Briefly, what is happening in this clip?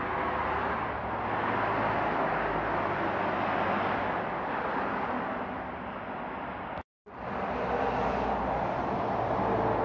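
Highway traffic.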